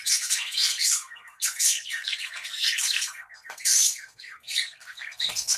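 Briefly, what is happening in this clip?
Budgerigars chattering and squawking: a dense run of short, high-pitched calls with brief pauses.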